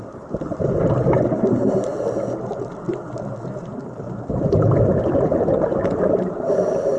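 Scuba diver's exhaled breath bubbling out through the regulator, heard from inside the underwater camera housing: two long bursts of bubbling, one about half a second in and one about halfway through, each trailing a faint hiss.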